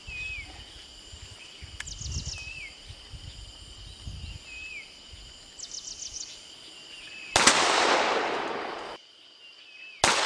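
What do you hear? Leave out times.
Visco single-barrel 12-bore break-action shotgun: a few sharp clicks as it is loaded and snapped shut.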